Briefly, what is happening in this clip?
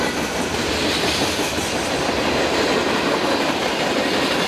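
Mixed freight train of tank cars, covered hoppers and boxcars rolling past close by, a steady loud rolling noise with a continuous clatter of wheels on the rails.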